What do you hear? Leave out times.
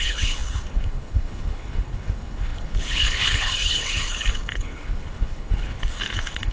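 Heavy spinning reel whirring in three bursts.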